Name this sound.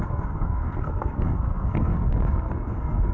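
wind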